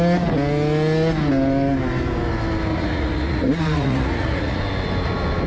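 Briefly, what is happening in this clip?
KTM SX 85's single-cylinder two-stroke engine accelerating hard under load.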